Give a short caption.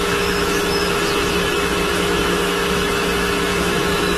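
Steady electrical hum and hiss.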